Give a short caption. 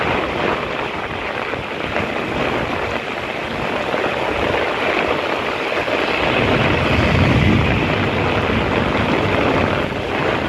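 Heavy tropical downpour pouring steadily, with wind gusting through trees.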